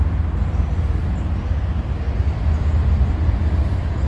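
Wind buffeting a handheld microphone outdoors: a steady, unevenly pulsing low rumble, with a few faint high chirps above it.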